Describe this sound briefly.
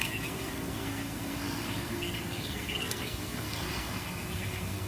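Songbirds chirping and trilling in many short calls throughout, over a steady low mechanical hum.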